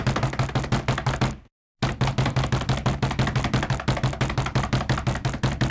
SR PELO RUNNING SOUND 2
I've created this funny sr pelo running sound. it's easy to create all you have to do is just slam your hands so many times as fast as you can to make it sound accurate.